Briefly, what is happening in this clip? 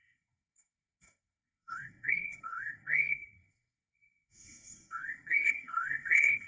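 Poksay Mandarin (chestnut-capped laughingthrush) whistling two phrases of three clear upslurred notes, each note sliding upward, with a pause between the phrases.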